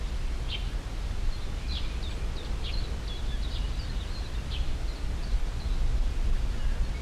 Aukštadvario seniūnija, Litauen - Lithuania, farm house, morning time
At a farmhouse in the Lithuanian countryside in the morning time. The sounds of bird communication, a mellow morning wind coming uphill from the fields, humble bees in a nearby tree passing by - no cars, no engines
international sound ambiences - topographic field recordings and social ambiences